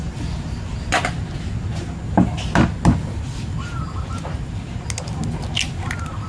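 Eggshells being cracked by hand and broken open over a bowl: a series of about six sharp cracks and clicks, the loudest about three seconds in.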